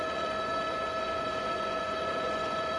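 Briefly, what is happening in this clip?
Steady high-pitched whine with a rushing hiss underneath, constant in pitch and level, like a helicopter's turbine heard from on board.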